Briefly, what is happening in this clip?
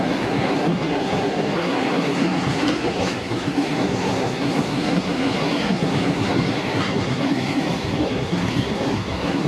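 Container freight train hauled by an EF210 electric locomotive running past alongside the platform: a steady rumble of wagon wheels on the rails, with scattered clicks and knocks.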